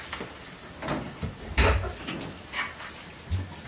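A room door being handled and opened: a few light knocks and clicks, with one sharp thump about two seconds in.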